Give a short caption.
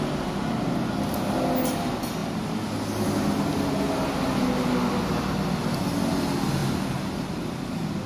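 Steady road traffic noise with engines passing and drifting in and out, coming through an open window. A few light clicks of cutlery on a plate sound over it.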